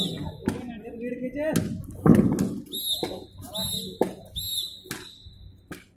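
Sharp knocks of single sticks striking in a sparring bout: a handful of hits, roughly a second apart.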